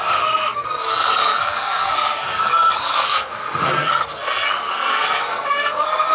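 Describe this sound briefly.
Many caged laying hens clucking at once, a steady din of overlapping calls.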